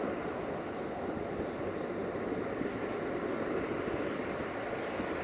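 Steady rushing noise of wind on the microphone, with a Duewag BR628 diesel railcar approaching underneath it.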